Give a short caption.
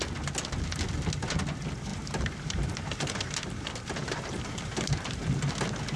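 Steady rain with dense, irregular drop hits throughout, during a thunderstorm.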